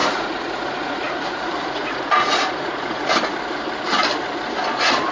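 A stuck municipal vehicle's engine running as it tries to pull out of deep snow. Short loud bursts come roughly once a second from about two seconds in.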